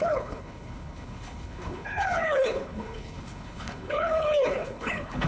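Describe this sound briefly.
High-pitched whining cries in three spells: a run of short wavering wails.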